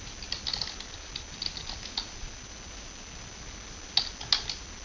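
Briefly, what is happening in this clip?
Computer keyboard keys typed in short bursts while a web address is entered.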